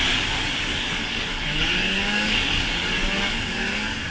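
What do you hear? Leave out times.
Polaris snowmobile engine under way, its pitch rising and falling as the throttle is worked.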